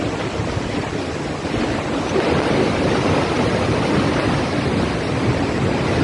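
Steady noise of sea waves and wind, with no distinct events, swelling a little about two and a half seconds in.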